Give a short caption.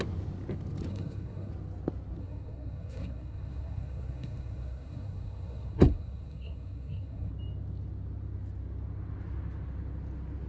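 Car running with a steady low engine and road hum.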